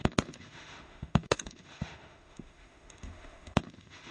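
M4 carbines firing single shots on a rifle range: a string of sharp cracks at irregular spacing, some loud and close, others fainter and farther off.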